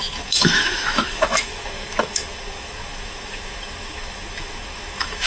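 A few faint, sharp clicks and taps of small nail-art tools (metal tweezers and acrylic brush) against the nail and acrylic pot, bunched in the first couple of seconds, with a short soft rustle near the end.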